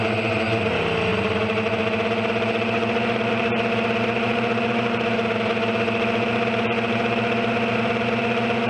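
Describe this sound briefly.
Multirotor drone's electric motors and propellers running, picked up by the camera mounted on the drone itself.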